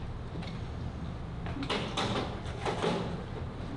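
A few short knocks and thumps on a stage, about two seconds in and again near three seconds, over the low steady noise of the hall.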